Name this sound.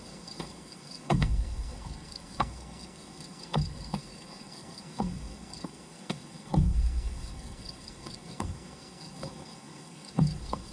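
chopping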